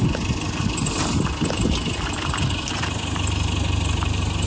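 Dodge Ram 1500 pickup engine idling under the open hood, a low steady hum that evens out about halfway through.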